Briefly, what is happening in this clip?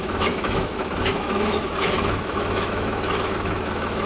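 Diesel engine of a Sonalika Sikandar DI 39 tractor running steadily as the tractor drives slowly over a field.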